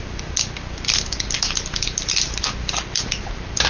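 A run of light, irregular clicks and taps, a dozen or so spread through the few seconds.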